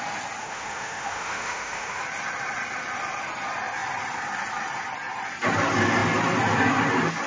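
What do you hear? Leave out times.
Pressure washer running steadily while its jet of water sprays onto the dirty plastic hull of a small paddle boat.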